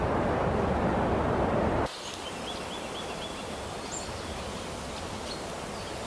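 Wind rushing over the microphone, cut off abruptly about two seconds in. Then a quieter outdoor ambience with a few faint, short, high chirps.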